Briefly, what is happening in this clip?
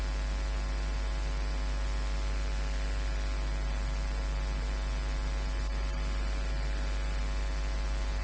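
Steady electrical mains hum with static hiss on the recording, unchanging throughout.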